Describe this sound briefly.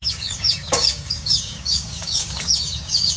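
Farmyard chickens.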